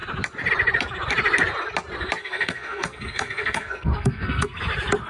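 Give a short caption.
Frogs croaking in a continuous chorus.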